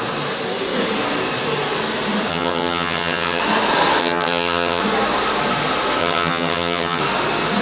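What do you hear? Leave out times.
Hand-held hair dryer blowing steadily while drying long hair, swelling louder briefly a few times as it is moved over the head.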